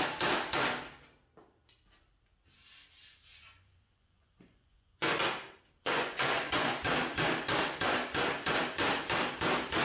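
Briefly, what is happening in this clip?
Body hammer striking sheet metal backed by a dolly, planishing a weld seam on a truck door bottom.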